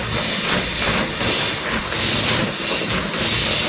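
Air hissing out of a Mont-bell inflatable sleeping mat's opened valve as the mat is pressed down to deflate it. The hiss swells and fades about once a second.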